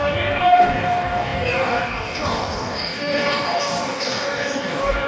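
Indoor handball practice on a wooden court: sneakers squeaking in held squeals about a second long and a handball bouncing with sharp knocks, echoing through the large sports hall.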